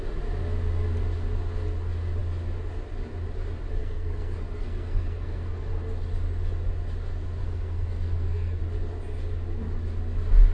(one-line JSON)
{"title": "essen, VHS, elevator", "date": "2011-06-08 23:15:00", "description": "Driving with the elevator inside the VHS.\nEine Fhart mit dem Aufzug innerhalb der VHS.\nProjekt - Stadtklang//: Hörorte - topographic field recordings and social ambiences", "latitude": "51.45", "longitude": "7.01", "altitude": "84", "timezone": "Europe/Berlin"}